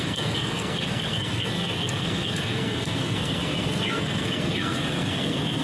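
Outdoor background: a steady low rumble with a faint, rapid high chirping pulse, about four a second, and two short falling whistles about two-thirds of the way through.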